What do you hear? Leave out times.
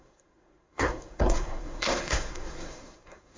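Upper Deck Goodwin Champions foil card-pack wrappers being torn open and crinkled, with the cards inside shuffled and tapped between the hands. Irregular crackling and sharp clicks come in clusters.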